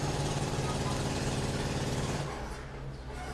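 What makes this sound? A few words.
construction machinery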